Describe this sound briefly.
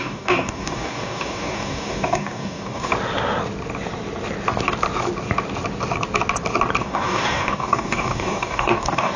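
Hands opening the cable box on a Prusa i3 MK2 3D printer: scattered small clicks, taps and scrapes.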